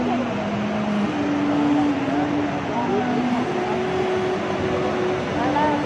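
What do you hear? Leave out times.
Flash-flood water rushing in a steady roar.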